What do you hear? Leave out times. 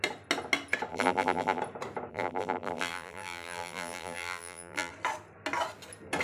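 A spoon scraping and knocking against a steel kadhai while a crumbly halwa mixture is stirred and roasted.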